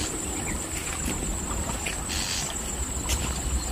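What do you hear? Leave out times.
A steady high-pitched drone of insects, over a low rumble.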